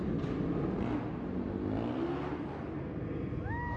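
Motocross dirt bike engine revving hard, its pitch climbing, as the bike is launched off a freestyle ramp. Near the end a separate high tone rises and then holds.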